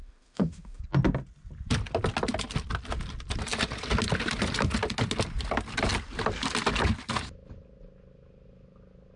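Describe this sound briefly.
Freshly caught rosy snappers flapping against the inside of a metal drum: two loud knocks.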